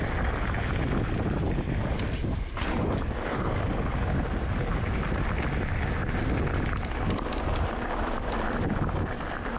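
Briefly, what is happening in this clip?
Wind buffeting a GoPro's microphone on a moving mountain bike.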